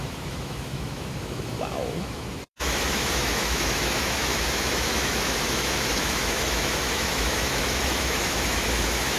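Steady rushing water, as of a river or waterfall. It cuts off abruptly a little under three seconds in, then resumes louder and fuller.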